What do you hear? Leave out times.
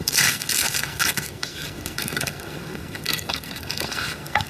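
Irregular knocks, clicks and short crunches of split firewood sticks being handled and set down in the ashes of a smouldering campfire.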